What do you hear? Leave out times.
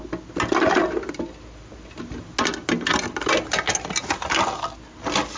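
Small hard pink chunks dropped into a glass dish of slime and glitter, clicking and clattering against the glass.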